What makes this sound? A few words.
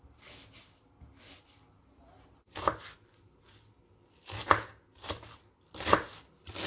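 knife chopping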